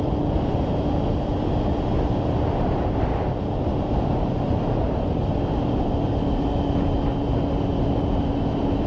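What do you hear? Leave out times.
Honda CB600F Hornet's inline-four engine running at a steady road speed, with heavy wind rush on the bike-mounted camera microphone. The engine note drifts slowly.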